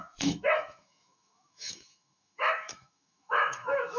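A dog barking, several short barks spaced across a few seconds.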